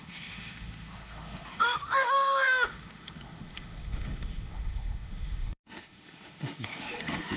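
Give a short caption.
Roosters crowing and chickens calling.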